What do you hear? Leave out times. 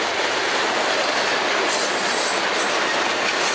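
Freight locomotive air horn sounding three blasts, long, short.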